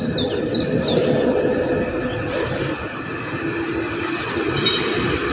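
A songbird repeating a short, high, downward-sweeping chirp about three times a second, stopping about one and a half seconds in. Underneath runs the low rumble of an approaching electric regional train, growing toward the end.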